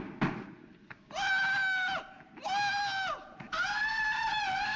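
A man giving a Tarzan-style jungle yell: a high, yodelling call in three long stretches with sudden breaks in pitch, starting about a second in. It is preceded by two sharp knocks at the very start.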